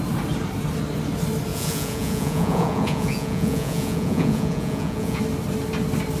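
Interior running sound of a JR East E3 series 1000 Shinkansen train, which has Hitachi IGBT VVVF traction inverters: a steady low rumble of wheels and running gear, with a faint steady tone above it.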